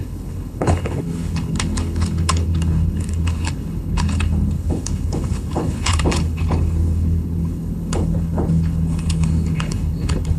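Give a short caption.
Small parts of a die-cast toy car being handled and fitted by hand, with irregular sharp clicks and taps of plastic and metal pieces, over a steady low hum.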